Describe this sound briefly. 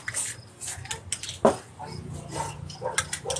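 Aerosol spray paint can hissing in many short bursts, some in quick runs, as paint is sprayed. A few sharp knocks come in between.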